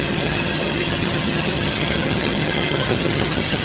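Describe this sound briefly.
Loaded covered hopper cars of a freight train rolling past close by: steady wheel-on-rail rumble with clicking over the rail and a faint high squeal from the wheels.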